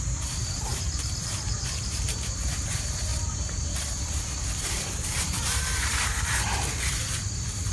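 Crickets and other night insects chirring steadily in a high, even drone, over a low background rumble.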